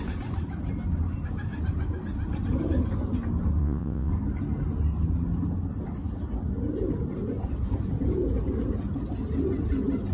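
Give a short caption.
Feral pigeons cooing.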